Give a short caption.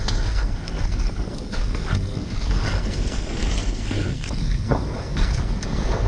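Heavy wind buffeting on an action camera's microphone, with mountain bike tyres running over a dirt trail at speed.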